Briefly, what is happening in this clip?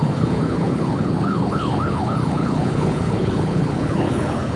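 Onboard sound of a motorcycle in slow rush-hour city traffic: a steady hum of engines and road noise.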